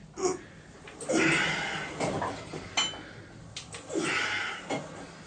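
A man breathing out heavily twice, each a long, hissy exhalation that fades away, about a second in and again about four seconds in, with a short click in between.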